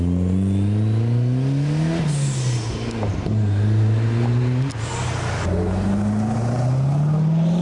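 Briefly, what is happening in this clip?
A Ford Mustang and other sports cars accelerating hard one after another. Each engine climbs in pitch through the gears and drops at every upshift.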